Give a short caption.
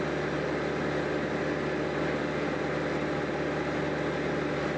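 Steady drone of a light high-wing aircraft's engine and propeller in level flight, heard from inside the cabin. It stays even in pitch and loudness throughout.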